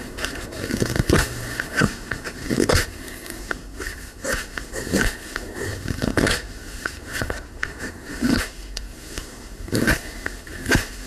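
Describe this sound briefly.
Carving knife slicing short shavings off the back of a green alder spoon bowl.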